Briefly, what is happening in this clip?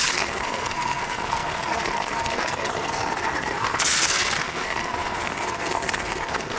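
CC204 diesel-electric locomotive engine idling steadily, with a constant high whine over the engine noise.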